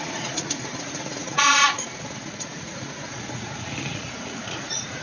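A short, loud vehicle horn honk about one and a half seconds in, over the steady background noise of street traffic.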